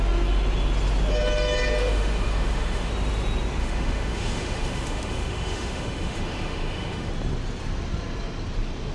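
Urban traffic noise with one short vehicle horn toot about a second in. A deep rumble under it fades away about halfway through.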